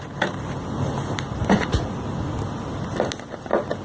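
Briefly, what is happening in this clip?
Cockatiel biting and tearing at cardboard with its beak: irregular sharp crunches and clicks.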